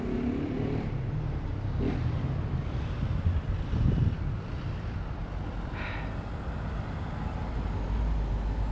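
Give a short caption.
Street traffic: motor vehicles running close by.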